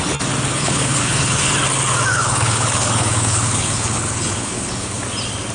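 A motor vehicle passing, its low engine hum swelling to a peak about two seconds in and then fading away, with a few faint short bird calls over it.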